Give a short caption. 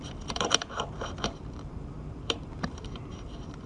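Weather stripping being handled and worked into the door frame by hand: scattered clicks and scrapes.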